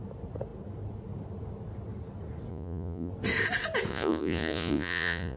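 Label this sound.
laughter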